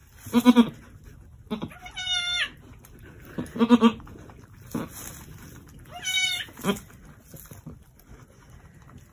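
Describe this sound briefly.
Angora goats bleating, four calls in all: a goat doe in labour gives low, wavering bleats, alternating with higher-pitched, cleaner bleats from her newborn kid.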